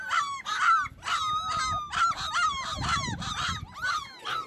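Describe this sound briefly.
A litter of young shepherd-dog puppies whining and yelping, calling for their absent mother.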